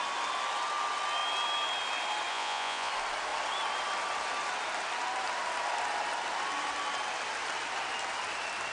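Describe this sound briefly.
Large live-concert audience applauding and cheering, with scattered whistles over the clapping.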